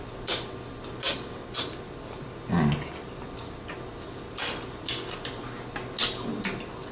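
Close-miked mouth sounds of eating: several sharp, wet lip smacks and clicks at uneven intervals as food is chewed, with a brief low hum about three seconds in.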